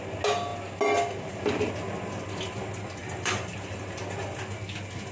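Boiled instant noodles draining in a perforated plastic colander in a stainless steel sink, with a few sharp knocks as the colander is handled against the sink.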